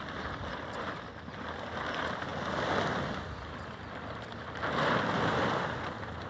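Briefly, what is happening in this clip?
Wind gusting across the microphone in several swells of rushing noise.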